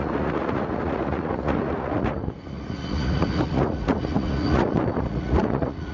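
A freight train's covered hopper cars rolling past close by: a steady rumble of wheels on rail, broken by sharp clicks as the wheels cross the rail joints. From about two and a half seconds in, a steady whine of several tones joins it and fades near the end.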